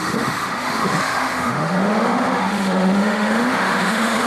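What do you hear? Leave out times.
BMW E36 engines revving hard while drifting, the engine pitch rising and falling as the cars slide past, over continuous tyre squeal.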